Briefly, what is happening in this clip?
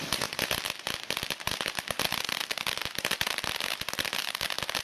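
Sirius fountain-battery firework burning.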